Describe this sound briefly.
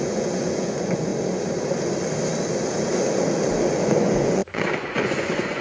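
A run of edited, steady noise clips.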